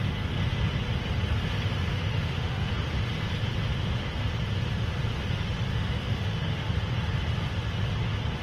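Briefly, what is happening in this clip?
Case IH 8250 combine running steadily under load as it harvests corn and unloads grain through its auger into a grain cart, with the tractor pulling the cart alongside.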